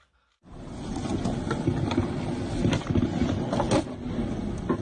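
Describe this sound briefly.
Skateboard flip tricks in a room: repeated sharp clacks of the tail popping and the board and wheels landing and hitting the floor, in two quick runs.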